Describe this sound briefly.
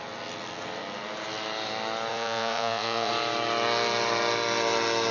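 Several radio-controlled model airplane engines droning at once, their pitches rising and falling as the planes fly and change throttle.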